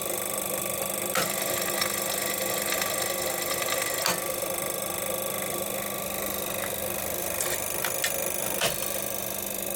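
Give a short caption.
Chronoscope's electrically maintained 25 Hz tuning fork and synchronous motor running with a steady mechanical buzz.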